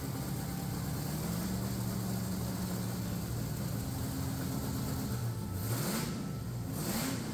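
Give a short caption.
LS V8 running on a bone-stock ECM tune.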